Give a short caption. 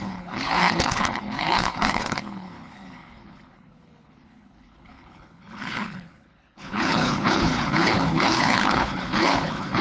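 Straight-piped Mercedes-AMG GT S with modified downpipes, its twin-turbo V8 revved hard in quick repeated blips, the pitch swinging rapidly up and down.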